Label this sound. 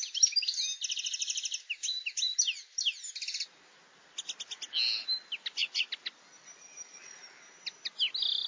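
bird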